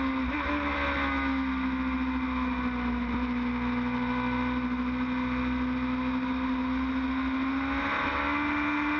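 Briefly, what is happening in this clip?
Suzuki GSX-R 600 inline-four engine heard from a camera on the bike at track speed, holding a steady high pitch.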